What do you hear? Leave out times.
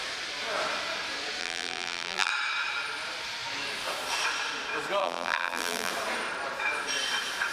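A lifter's short grunts and breaths under a heavily loaded barbell in a squat rack.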